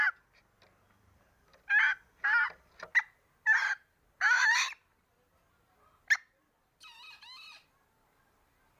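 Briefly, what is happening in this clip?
Female green junglefowl calling.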